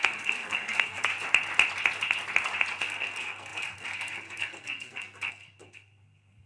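Audience applauding, the clapping thinning out and stopping about five and a half seconds in.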